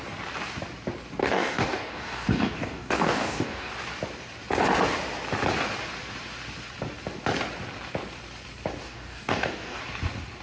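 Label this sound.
fireworks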